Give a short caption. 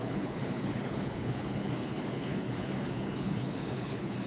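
New York City subway train running alongside the station platform: a loud, steady rumble of steel wheels on rail, with a faint high squeal over it.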